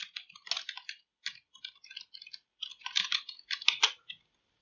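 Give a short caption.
Typing on a computer keyboard.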